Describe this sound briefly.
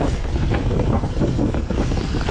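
Strong wind buffeting the microphone while riding a bicycle: a loud, steady low rumble.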